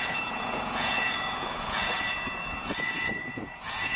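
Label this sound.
crossing bell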